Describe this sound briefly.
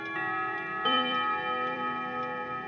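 Clock chime rods struck by their hammers, playing a chime tune in phrases: metallic notes ring on and slowly fade.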